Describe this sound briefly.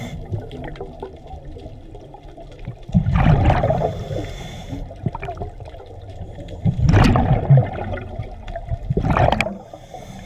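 Scuba regulator breathing underwater.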